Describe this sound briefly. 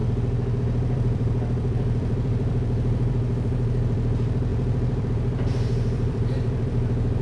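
Loud, steady drone of a 2007 Orion VII diesel-electric hybrid bus heard from inside the cabin, from its Cummins ISB diesel engine and BAE HybriDrive system. It holds one unchanging low pitch with a few brief clicks and rattles.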